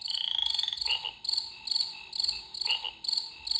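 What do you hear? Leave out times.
Recorded nature sound of crickets chirping in a fast, even pulse.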